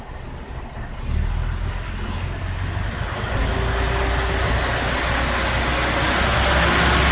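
Watarase Keikoku Railway diesel railcar pulling away from the platform. Its engine opens up about a second in with a deep steady hum, under a rush of running noise that grows louder as the car moves past.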